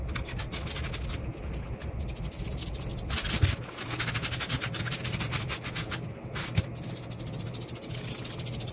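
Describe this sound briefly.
A rag being scrubbed over rough split-stone ledger tile to work in a freshly sprayed sealer.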